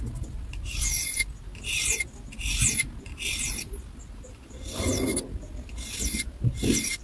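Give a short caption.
Victorinox Swiss Army knife blade being stroked across a wetted sharpening stone.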